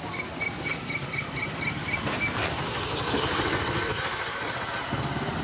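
A high-pitched chirp repeating about five times a second, over the low steady hum of an idling engine.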